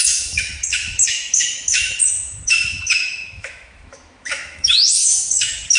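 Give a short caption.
Baby macaques giving repeated short, high, rising squeaks and chirps as they wait for the quail eggs being peeled, with light clicks of eggshell cracking and peeling by hand in between.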